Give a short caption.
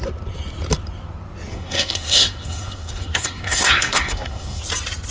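Solar panel cables and their plastic plug connectors being handled and fitted by hand: irregular small clicks, taps and rattles.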